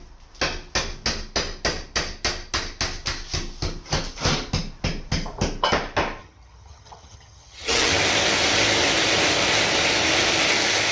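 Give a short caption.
An angle grinder with a segmented diamond blade cutting into a brick wall, a steady dense grinding noise.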